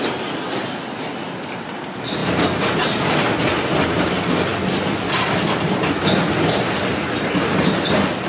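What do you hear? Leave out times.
A low-floor tram running along its track, with a short, thin squeal of the wheels on the rails.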